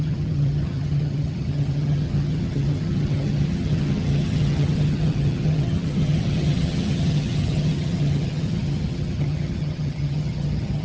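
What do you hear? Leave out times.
Low, steady rumble of car engines and tyres on a ferry's enclosed car deck, heard from inside the cabin of a car creeping forward in a queue.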